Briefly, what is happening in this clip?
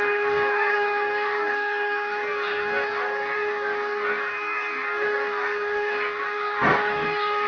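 Kress router spindle on a homemade CNC machine running with a steady high whine as its bit engraves plexiglass, while the stepper motors whine in shifting pitches as the axes move.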